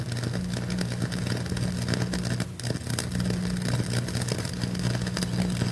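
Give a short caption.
Stick (shielded metal arc) welding: the electrode's arc crackling and hissing steadily as a bead is laid, over a steady low hum.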